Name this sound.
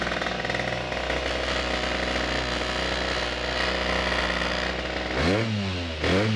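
scooter engine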